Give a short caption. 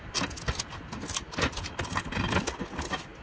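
Metal tongs clicking and scraping against a wire mesh air fryer basket as crispy chicken-skin cracklings are picked up.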